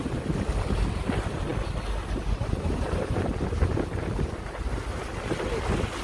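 Wind buffeting the microphone over the steady rush of a passenger boat's churning propeller wash and wake as the boat runs under way.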